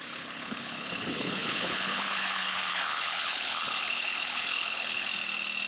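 Kazuma Falcon 150cc ATV engine running under throttle as the quad passes close by, getting louder about one and a half seconds in and staying loud until near the end.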